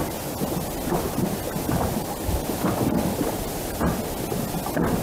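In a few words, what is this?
water lapping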